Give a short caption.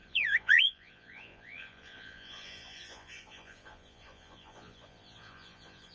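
Caged bimoli songbird singing bouts of rapid, sharply sweeping whistled notes.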